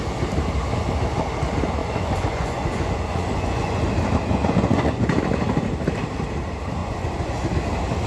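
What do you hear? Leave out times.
Coaches of an express passenger train passing at speed.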